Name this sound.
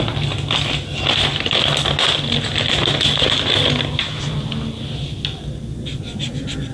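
art supplies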